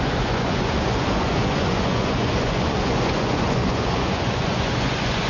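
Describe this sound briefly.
Waterfall.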